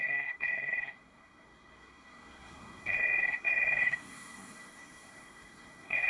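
Telephone ringing with a double-ring pattern, three pairs of rings about three seconds apart: an incoming call that has not yet been answered.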